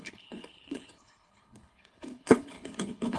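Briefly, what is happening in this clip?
Irregular knocks and scraping as the homemade longtail mud motor's steel frame and engine are handled and shifted.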